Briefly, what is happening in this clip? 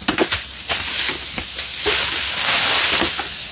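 Tall grass rustling and tearing, with scattered sharp snaps and clicks, as wild Asian elephants pull at the vegetation while feeding.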